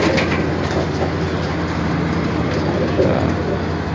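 Domestic pigeons cooing faintly in the background, with a low call standing out about three seconds in.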